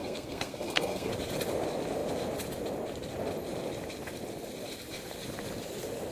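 Mountain bike rolling down a trail covered in dry leaves and dirt: steady tyre noise over the leaf litter with scattered clicks and rattles from the bike, one sharper click about a second in.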